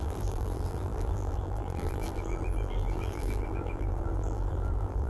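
Wind rumbling steadily on the microphone. About one and a half seconds in comes a quick run of faint small-bird notes lasting a second or two.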